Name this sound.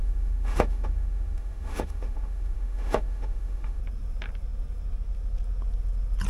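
knife chopping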